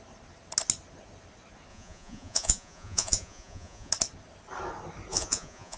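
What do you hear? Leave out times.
Computer mouse clicks.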